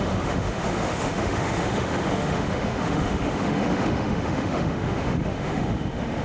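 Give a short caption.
A steam-hauled train running along the line, its coach wheels clattering steadily over the rails, heard from an open carriage window.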